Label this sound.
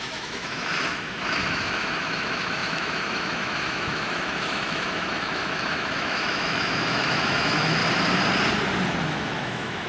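fire engine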